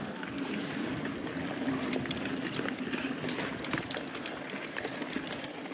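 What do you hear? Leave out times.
Mountain bike rolling fast down a dirt forest singletrack.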